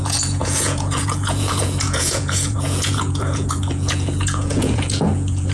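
Close-miked soft wet clicks and sticky taps of oily fingers handling food, setting red king chillies onto a whole cooked fish, with a louder short squelch about five seconds in as the hand presses the fish. A steady low hum runs underneath.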